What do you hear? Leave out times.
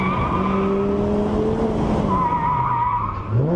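Car engine pulling hard up a winding road, its note climbing and stepping through the gears, under heavy wind and road rush on an outside-mounted microphone.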